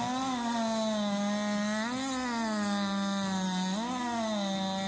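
Chainsaw revving up sharply, then running flat out through a log. Its pitch lifts briefly twice, about two and four seconds in, before settling back under load.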